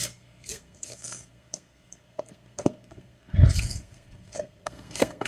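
Silicone spatula folding thick cake batter in a stainless steel mixing bowl: faint, irregular scrapes and soft clicks against the bowl and squelches of batter, with one louder bump a little past halfway.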